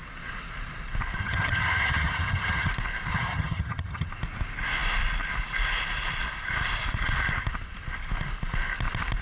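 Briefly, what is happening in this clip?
Skis sliding and scraping over groomed snow on a downhill run, a steady rushing hiss with frequent small irregular knocks and clatters, and wind buffeting the microphone.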